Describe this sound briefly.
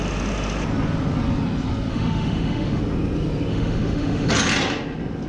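Skid steer loader engine running steadily, its note changing abruptly a few times, while the loader scrapes manure and shavings off a barn alley.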